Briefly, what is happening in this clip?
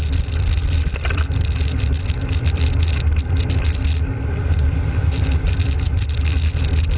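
Wind buffeting the microphone of a GoPro on a moving bicycle: a steady, loud low rumble, with tyre-on-road noise and a few small knocks from bumps in the surface.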